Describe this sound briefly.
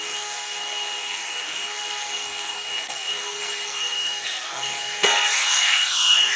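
Revlon One Step hot-air brush dryer running on its hottest setting: a steady rush of air over a high motor whine.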